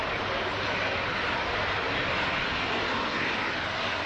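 Dassault Falcon 7X business jet's three rear-mounted turbofan engines running steadily as it rolls along the runway after landing: an even, loud jet rush with no change in pitch.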